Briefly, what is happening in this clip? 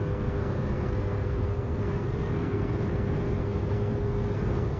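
Motorcycle engine running hard at a steady high speed, its pitch creeping slowly upward, with wind rushing over the microphone.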